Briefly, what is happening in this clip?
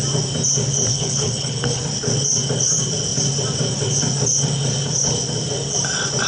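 Insects chirping steadily, a constant high trill with regular pulses, over a low steady hum.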